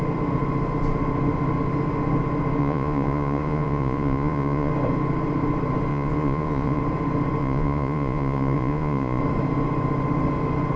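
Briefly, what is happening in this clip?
Interior running sound of a KiHa 110 series diesel railcar: its diesel engine drones steadily under the floor over the rumble of wheels on rail, with a steady high whine above it.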